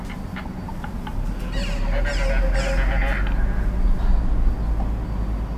Borne Sulinowo, Polska - seller of gas bootles
Every day, between 7 and 8 this man is doing the rounds around the city. It sells gas bottles and by the voice informs people about this fact. It sounds like a mantra.
21 July 2015, ~07:00